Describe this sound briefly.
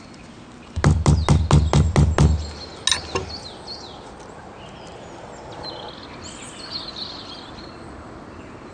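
Back of an iron axe tapping a rivet on a bronze belt buckle.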